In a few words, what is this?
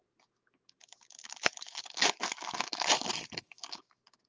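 card pack wrapper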